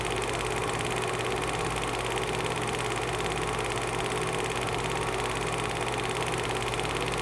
Bell & Howell 8mm film projector.
camera, bell, projector, film, movie, field-recording, cinema, cinematic, 8mm, cine, Howell, reel